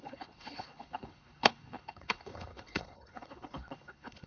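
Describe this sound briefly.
Chickens clucking in short, repeated calls.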